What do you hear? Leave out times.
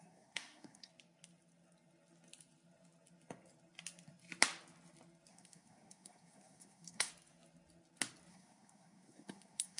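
Logs burning in a fireplace, crackling with irregular sharp pops, some single and some in quick clusters, over a faint steady low hum.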